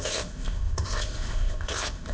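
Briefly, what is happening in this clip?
Chicken feet and seasonings being stirred and tossed in a stainless steel mixing bowl: dense, irregular clinks, knocks and scrapes against the metal bowl.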